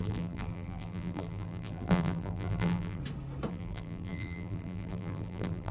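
A truck engine idling with a steady low hum, with irregular metallic knocks and clanks from the livestock truck's body as the gilts are handled.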